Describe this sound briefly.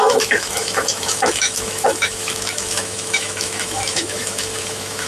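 Flat metal spatula scraping under a crisp wheat-flour dosa on a non-stick pan to loosen it for flipping.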